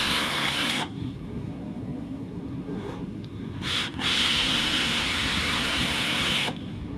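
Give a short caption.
Vape mod firing at 120 W through an RDA with 0.1-ohm alien coils: each drag makes a hissing, sizzling draw of air and vapour.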